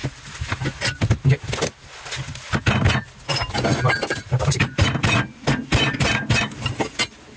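Irregular sharp metal knocks and clinks as a metal bracket strip clamped in a bench vise is worked and bent into shape, coming thicker from about two and a half seconds in.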